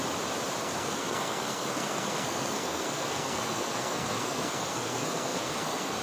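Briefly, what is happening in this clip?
Small cascade on a rocky stream, white water rushing over the rocks in a steady, unbroken wash.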